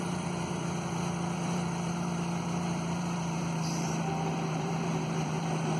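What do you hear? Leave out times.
Kenworth T800's Cummins diesel heard from inside the cab, holding the truck back on its engine brake down a long grade.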